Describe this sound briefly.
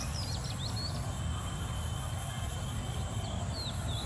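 A songbird sings a quick phrase of whistled notes that rise and fall.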